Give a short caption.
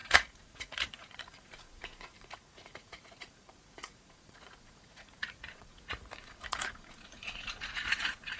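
Hard plastic parts of a transforming toy robot (a Power Rangers Megazord) clicking, snapping and scraping as they are handled and folded into place: irregular sharp clicks throughout, with short bouts of scraping.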